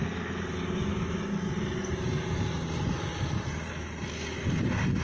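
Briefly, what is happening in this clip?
Kitfox IV floatplane's engine and propeller droning steadily as it comes in low over the water to land.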